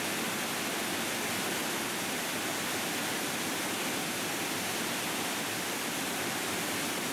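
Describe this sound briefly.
Debris flow: a surge of muddy water, mud and stones pouring down a rubble channel, making a loud, steady rushing noise.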